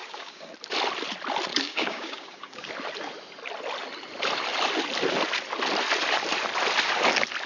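Water splashing and sloshing in irregular bursts as a hooked fish thrashes at the surface during the fight. It starts suddenly.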